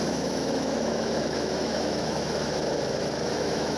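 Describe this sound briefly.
A DRF air-rescue helicopter's turbine and rotor running steadily and loudly during its landing.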